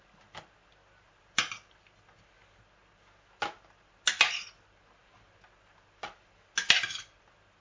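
A metal utensil clinking and scraping against a stainless-steel pot as beetroot slices are lifted out: about six separate sharp clinks, a second or two apart.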